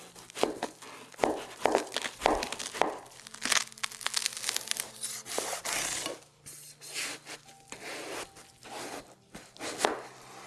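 Kitchen knife cutting through a watermelon on a cutting board: irregular crunching and cracking as the blade splits the rind and the juicy flesh, densest midway through.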